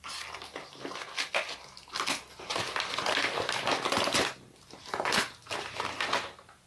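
Yellow padded paper mailer crinkling and rustling as it is cut open with scissors and handled, with scattered sharp crackles and snips.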